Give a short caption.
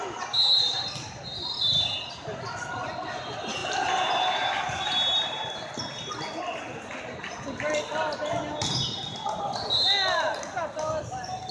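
Indoor volleyball play in a large echoing hall: a ball being struck and bouncing, sneakers squeaking on the sport court, and a constant mix of players' and spectators' voices.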